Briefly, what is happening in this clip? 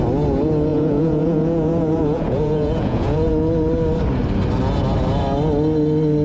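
Outlaw 250 dirt kart engine, heard from on board, revving up on each straight and falling back as the throttle is lifted for the corners, several times over, with wind and dirt rumble underneath.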